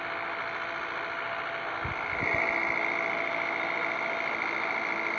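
Diesel engine of an excavator running steadily as the machine drives along a road, heard from on top of it, with a steady whine that grows louder about two seconds in.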